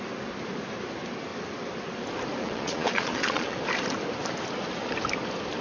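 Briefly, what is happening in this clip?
Shallow river flowing steadily.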